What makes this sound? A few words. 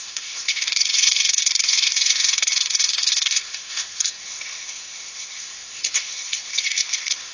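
handling noise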